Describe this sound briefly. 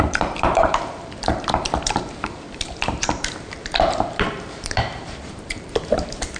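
Wooden spatula stirring a thick, wet quiche filling of eggs, cream, cheese and chard in a glass bowl.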